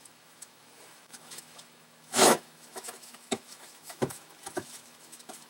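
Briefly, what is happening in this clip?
Small clicks, taps and scrapes of an Atlas horizontal mill's metal parts being handled and fitted by gloved hands.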